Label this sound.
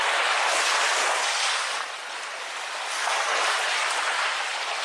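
waves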